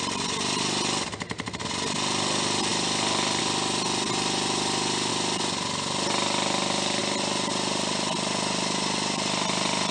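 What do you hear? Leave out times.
Hydraulic pump of a car frame-straightening bench running and pulsing rapidly as it drives the cylinder that swings the ramp arm.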